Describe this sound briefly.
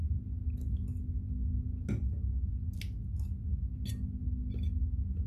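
Metal fork clinking and scraping on a ceramic plate while eating, short sharp clinks at irregular intervals. Under it runs a steady low hum.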